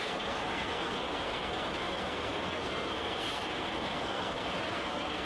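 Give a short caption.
Large circular head saw of a steam-powered sawmill spinning with steady mechanical running noise.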